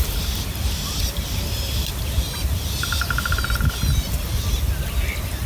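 Outdoor ambience by a pond: small birds chirping high, with a short, even, rapid trill of about a dozen notes about two and a half seconds in, over a steady low rumble.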